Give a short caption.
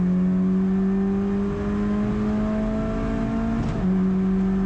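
Engine of a MINI touring-style race car heard from on board at full race pace. The engine note climbs slowly under long stretches of acceleration.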